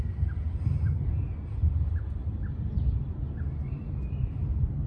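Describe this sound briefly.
Outdoor ambience.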